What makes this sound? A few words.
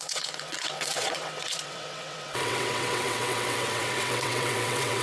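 plastic packet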